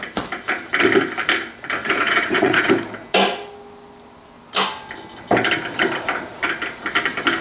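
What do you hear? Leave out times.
Shop handling noise.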